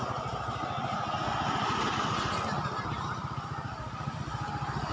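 Road vehicles approaching and passing: car and motorcycle engines running, over a steady low engine rumble close by that swells a little twice.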